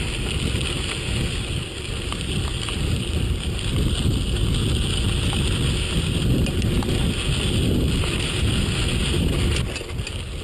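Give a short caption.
Mountain bike ridden along a dirt singletrack: wind buffeting the action camera's microphone over the rumble of tyres on dirt and small rattles from the bike.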